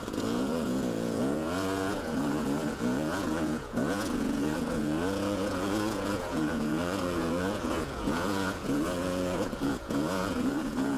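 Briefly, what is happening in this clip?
Yamaha YZ250 two-stroke dirt bike engine under load on a hill climb, its pitch rising and falling over and over with the throttle. The sound drops briefly several times as the throttle is rolled off.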